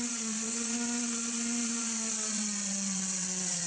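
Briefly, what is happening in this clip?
Small reed-switch-triggered mini window motor, a magnet-rotor pulse motor, spinning fast with a high whine.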